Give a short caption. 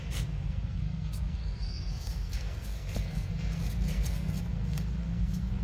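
Steady low rumble throughout.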